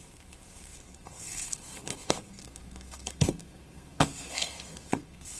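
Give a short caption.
Scattered sharp taps and crinkly rustling of hands handling notebook paper, a small plastic pencil sharpener and loose pencil shavings.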